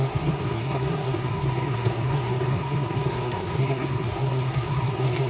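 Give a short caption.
Steady hum of a motor-driven fan, such as a kitchen extractor, running unchanged, with a low drone and a thin constant whine above it.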